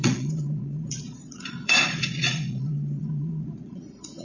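A spoon and ceramic plates clinking a few times on a table, the sharpest knock about two seconds in, over a steady low hum.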